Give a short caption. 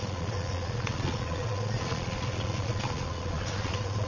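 Steady high-pitched insect chorus shrilling continuously in the vegetation.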